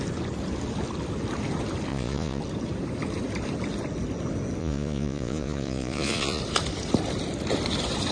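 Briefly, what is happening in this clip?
Steady rush of river current around a wading angler.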